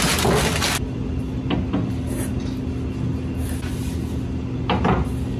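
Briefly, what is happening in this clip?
Cardboard box and paper packing rustling and scraping as long black metal CNC rails are lifted out, with several sharp knocks of the metal parts.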